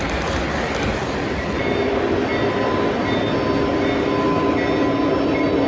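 Lionel model train rolling along its metal track: a steady rumble and rattle from the wheels on the rails, growing slightly louder about one and a half seconds in.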